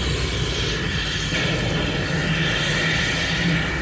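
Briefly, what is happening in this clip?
Caledonian Railway No. 123, a 4-2-2 single-driver steam locomotive, running with its train: a steady hiss of steam over a low rumble.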